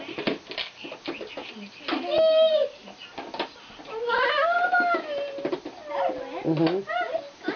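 Toddlers making wordless high-pitched vocal sounds: a short call about two seconds in and a longer rising-and-falling one about four seconds in, with another near the end. Light clicks and knocks of plastic toys being handled run underneath.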